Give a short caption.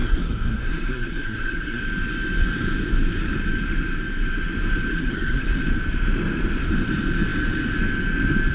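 Water rushing and spraying past a wakeboard being towed across a lake, with wind buffeting the action camera's microphone.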